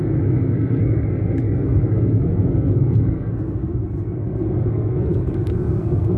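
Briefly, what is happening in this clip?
Steady low rumble of a car driving, with road and engine noise heard from inside the cabin.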